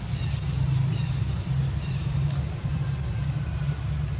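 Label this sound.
bird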